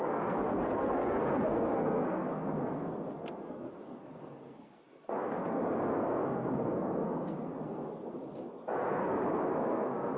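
Three sudden loud crashes about five and four seconds apart, each fading away over three or four seconds.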